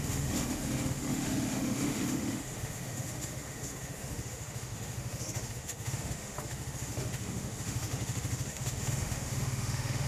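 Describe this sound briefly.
Motorcycle engine running steadily while riding along a highway, over a broad rushing road and wind noise.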